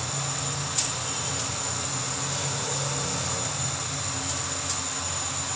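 Steady machine hum, with a few light clicks of a metal spoon against a plastic bowl and foil while marinated chicken is spooned into the foil.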